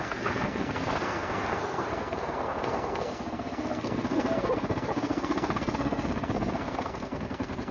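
Kawasaki KLR single-cylinder motorcycle engine running at low road speed, with wind buffeting the microphone. The engine's rapid, even firing pulses come through more clearly from about three and a half seconds in.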